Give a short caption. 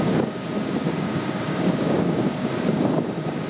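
A river boat's engine running steadily under a loud wash of noise, with a steady high whine in the mix.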